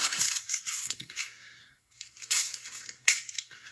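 Rustling and crinkling as things in a handbag are rummaged through, in two spells with a short lull between, and a sharp click a little after three seconds.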